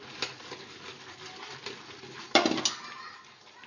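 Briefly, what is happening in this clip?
Steel ladle stirring freshly added grated coconut into one-string sugar syrup in a metal kadai, scraping and clinking against the pan.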